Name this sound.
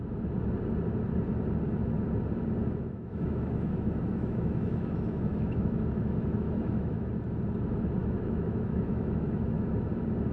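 car engine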